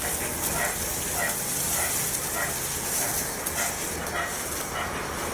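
Pezzolato PTH 900 M drum wood chipper running on its IVECO C87 diesel engine: a steady engine drone with a hiss over it, and a short, sharp sound repeating about every half second.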